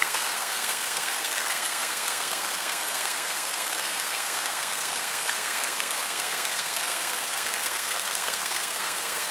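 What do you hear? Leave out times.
Steady rain sound, an even hiss with faint scattered drop ticks, used as the masking track laid over subliminal affirmations.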